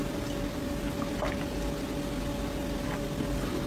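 A few faint sips of a drink from a glass, the small wet mouth sounds clustering about one and a half seconds in, over a steady faint hum.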